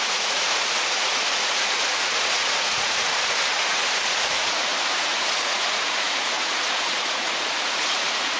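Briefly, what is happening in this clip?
Rushing whitewater of a narrow rapids pouring over boulders.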